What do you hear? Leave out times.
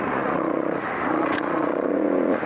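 Off-road motorcycle's single-cylinder four-stroke engine running under way along a dirt trail, the revs rising and falling as the throttle is worked.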